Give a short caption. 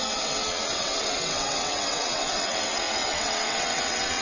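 A steady rushing noise, even in loudness throughout, with faint tones wavering slowly in pitch through it.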